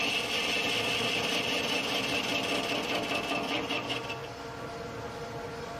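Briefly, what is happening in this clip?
Haas TL-2 CNC lathe spindle running with the workpiece spinning as the lathe bores out a welded-in repair ring in a hydraulic swivel housing: a steady machine whine with cutting noise.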